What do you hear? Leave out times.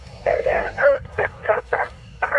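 A man choking and gagging with something caught in his throat: a string of short, strangled, rasping bursts of voice, some sliding in pitch.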